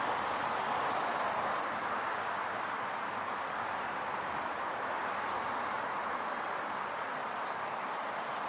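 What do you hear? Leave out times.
Steady noise of city street traffic: an even wash of passing engines and tyres with no single vehicle standing out.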